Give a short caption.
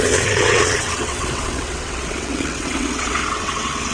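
Tractor diesel engines running as tractors climb the hill and pass close by.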